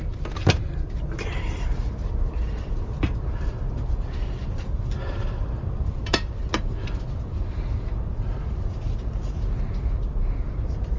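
Steady low hum inside a standing passenger train coach, with a few knocks at the start as a laptop is set down on a plastic fold-down seatback tray, and a few sharp clicks later on.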